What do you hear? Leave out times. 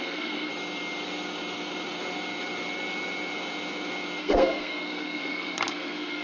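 Mixer grinder (mixie) motor running steadily with a high whine, grinding sugar and cocoa powder in its steel jar into a fine powder.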